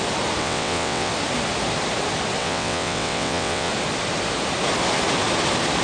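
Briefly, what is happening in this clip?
Ohko no Taki, a tall waterfall, rushing down a rock face: a steady, loud wash of falling-water noise.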